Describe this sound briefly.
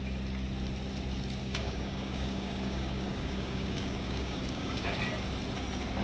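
Steady low mechanical hum of heavy machinery in a sugar factory's cane-unloading yard.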